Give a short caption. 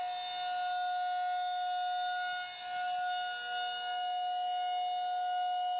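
Federal Signal 2001-SRN electromechanical warning siren sounding its steady alert tone at a fixed pitch. The loudness swells and fades slowly as the horn rotates.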